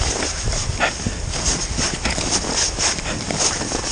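An Alaskan Malamute playing in fresh snow right at the microphone: irregular crunching and scuffing of snow. There are heavier low bumps near the start.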